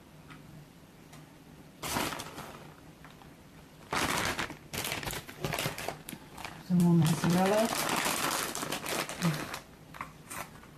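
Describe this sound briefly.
Plastic bag of shredded cheese crinkling in several short bursts as it is handled and shaken out by hand.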